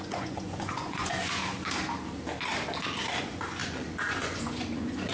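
A run of light, irregular clicks and taps, a few of them sharper, over a faint steady hum.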